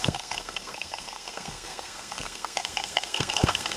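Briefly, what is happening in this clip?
Scuffling and rustling of a dog romping on grass around a person's feet: an irregular run of short clicks and brushing noises.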